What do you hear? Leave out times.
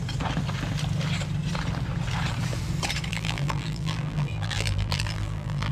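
Metal spatula and ladle clinking and scraping against a metal wok as crabs and corn are tossed in sauce, in many short irregular clicks. A steady low rumble runs underneath.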